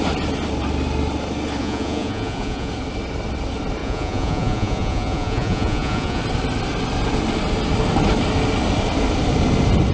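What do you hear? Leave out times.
Suzuki V-Strom 650's V-twin engine running steadily as the motorcycle rides over a gravel road, under a constant haze of tyre and wind noise.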